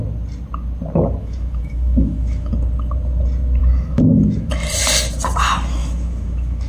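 Water being gulped from a glass mug, three swallows about a second apart. About three and a half seconds in, a knock as the glass is set down, then a short breathy hiss.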